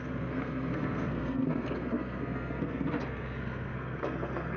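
Diesel engine of a wheeled Hitachi excavator running steadily under working load as the bucket digs into a pile of bricks, with a few sharp clinks of bricks knocking together.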